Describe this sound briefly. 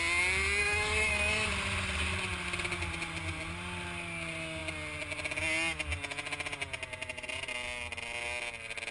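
Kawasaki KX65 two-stroke single-cylinder engine at race throttle, heard from on the bike.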